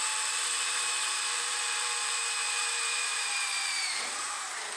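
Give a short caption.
Handheld electric drill on a portable drill-press arm, drilling upward into an overhead steel beam. The motor runs at steady full speed in two long runs, each winding down in pitch as the trigger is released, with a short knock in the pause between them.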